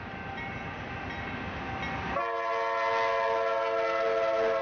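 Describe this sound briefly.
Norfolk Southern freight locomotive's air horn sounding a chord of several notes.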